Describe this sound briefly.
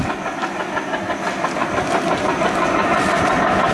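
WDG 3A diesel locomotive's turbocharged ALCO 251 sixteen-cylinder engine working hard at full power as it accelerates a passenger train, a steady high whine over a pulsing engine beat.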